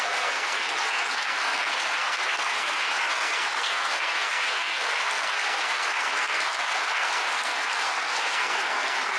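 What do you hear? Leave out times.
A large audience applauding steadily in a standing ovation, many hands clapping densely together without a break.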